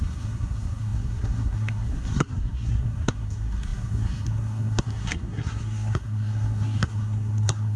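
Basketball being dribbled, sharp bounces about once a second starting around two and a half seconds in, over a steady low rumble.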